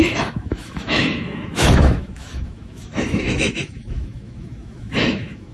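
A person's loud gasping breaths, about five in a row, the first and loudest right at the start.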